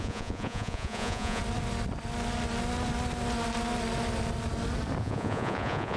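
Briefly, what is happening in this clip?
DJI Phantom quadcopter's electric motors and propellers whirring, heard from the drone's own camera: a steady whine that wavers in pitch as the motors change speed.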